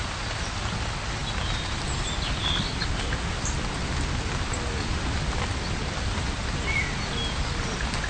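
Steady rain falling on and around a fabric ground hide, with a few short bird calls scattered through it.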